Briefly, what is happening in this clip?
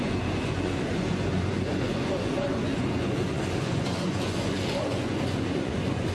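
Container freight train's wagons rolling past, a steady loud rumble and rattle of steel wheels on the rails.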